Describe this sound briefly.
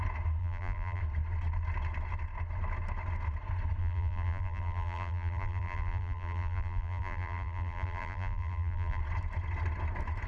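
Engineless soapbox cart rolling fast downhill on asphalt, heard from a camera mounted on the cart.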